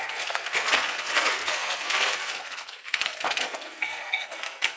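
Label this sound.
food chopper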